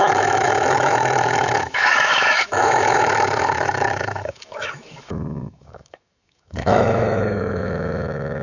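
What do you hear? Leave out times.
Large dog growling, low and throaty, in long stretches broken by a few short pauses.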